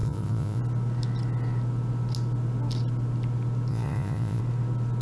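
A steady low electrical hum, with a few faint, short clicks of a small metal tool working at the retaining clip of a brass euro lock cylinder.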